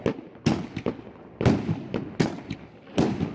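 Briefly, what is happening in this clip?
Consumer firework batteries firing, a rapid, continuous run of sharp bangs from launches and bursting shells.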